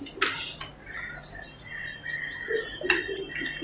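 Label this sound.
handling noise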